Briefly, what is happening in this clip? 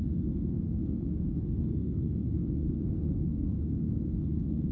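Boeing 737-700's CFM56-7B jet engines and airflow at climb power shortly after takeoff, heard inside the cabin over the wing: a steady low noise that does not change.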